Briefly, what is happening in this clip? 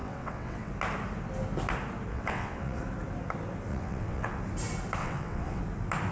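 Chalk on a chalkboard while drawing a structure: faint, irregularly spaced sharp taps, about eight in all, over a low steady room hum.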